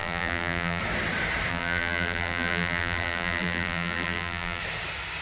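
Kintetsu electric train, a ten-car rapid express, running past on the line with steady running and wheel noise. The noise begins to fade near the end as the train moves away.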